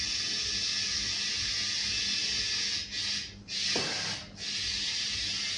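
Compressed air hissing steadily from an air hose into a car tyre as it is inflated. The hiss drops out briefly twice around the middle, with a louder, deeper rush of air in between.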